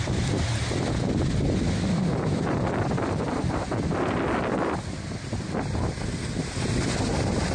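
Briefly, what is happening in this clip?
Lucky Peak Dam's rooster tail, a high-pressure jet of water shooting from the dam's outlet, rushing and spraying onto the river in a loud continuous roar. Wind gusts buffet the microphone throughout.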